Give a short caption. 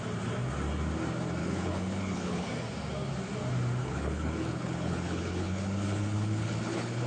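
Mercedes-Benz OM606 3.0-litre turbo-diesel straight-six on a chassis dyno, running a stage 1.5 tuned ECU.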